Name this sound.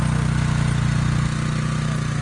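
UTV engine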